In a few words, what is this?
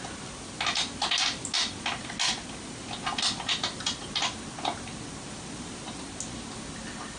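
screw tightening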